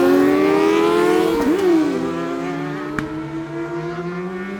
Scarborough District, UK - Motorcycle Road Racing 2016 ... Gold Cup ...
600 cc odds practice ... Mere Hairpin ... Oliver's Mount ... Scarborough ... open lavalier mics clipped to baseball cap ...